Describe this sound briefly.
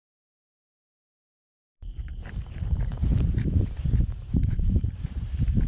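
Rustling and handling noise close to a body-worn camera's microphone, irregular and mostly low.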